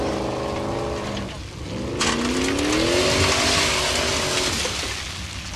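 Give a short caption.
Formula Offroad buggy's race engine revving hard on a steep gravel climb. The revs drop and climb again several times.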